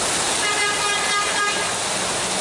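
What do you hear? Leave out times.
Heavy rain pouring steadily.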